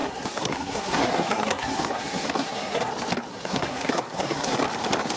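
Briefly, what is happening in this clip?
Alpine slide sled running down its track: a loud, continuous rolling rumble and rattle, with wind buffeting the microphone.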